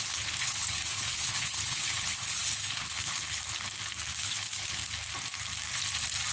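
Thin sauce sizzling and bubbling in a hot wok: a steady, even crackle.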